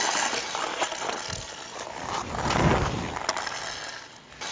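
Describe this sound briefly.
Hockey skate blades carving and scraping on the ice in repeated swelling strokes as a skater pivots between forward and backward skating.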